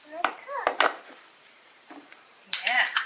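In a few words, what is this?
toy pieces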